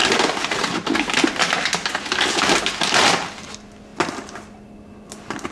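Tissue paper rustling and crinkling as a gift is unwrapped, for about four seconds, followed by a couple of light taps.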